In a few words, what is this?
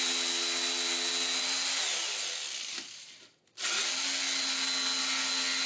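jigsaw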